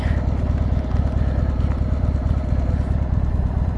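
A Harley-Davidson Sportster 883's air-cooled V-twin idling steadily.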